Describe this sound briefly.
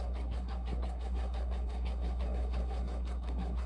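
Brother PE770 single-needle embroidery machine stitching out a design, a rapid, even rhythm of needle strokes over a steady motor hum.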